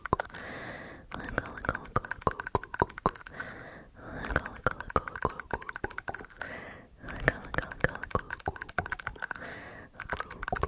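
Close-miked ASMR tapping and scratching on the camera: quick, irregular clicks in bursts, broken every few seconds by a short softer rubbing or brushing stretch.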